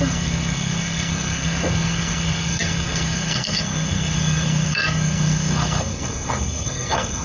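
Light clinks and handling sounds of glass and ceramic dishes as a floured pork cutlet is dredged and dipped into a bowl of beaten egg, with one sharper click about four and a half seconds in. A low steady hum runs underneath and stops about five and a half seconds in.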